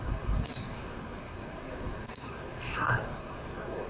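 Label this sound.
computer mouse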